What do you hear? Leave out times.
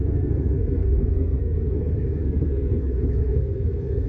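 Chopper motorcycle's engine running steadily at low cruising speed, a deep, even exhaust note.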